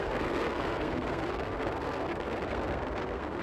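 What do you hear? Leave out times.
Strong wind buffeting the microphone, a loud, steady rushing rumble with no let-up.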